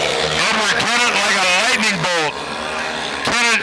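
Speedway bikes' 500cc single-cylinder engines at full throttle as a pack of four launches from the start, their notes rising and falling again and again with the revs as they accelerate away.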